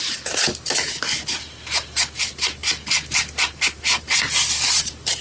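Foam ink blending tool rubbed in quick, faint strokes, several a second, against an ink pad and along the edges of a paper pocket, distressing the edges with ink.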